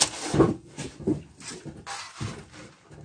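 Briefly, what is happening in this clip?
Hand-handling sounds of leather pieces and paper on a wooden workbench: irregular rubbing and rustling with scattered light knocks, coming in a few busier stretches with quieter gaps between.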